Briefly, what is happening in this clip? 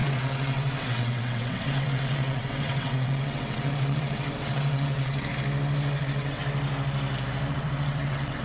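Ride-on mower engine running steadily with its cutting deck engaged while it mows through flattened blackberry brush, the engine note sagging briefly a couple of times as it takes the load.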